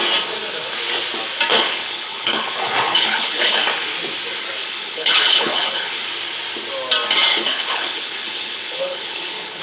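Chicken and peas sizzling as they fry in ghee with spices, the bhuna stage of browning the masala. A spoon stirs and scrapes against the pan every second or two, each stroke with a short metallic ring.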